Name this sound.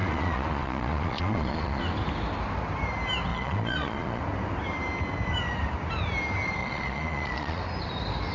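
bird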